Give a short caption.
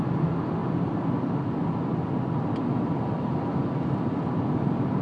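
Steady road and engine noise inside a car's cabin at freeway speed, an even low rumble with no change in pace.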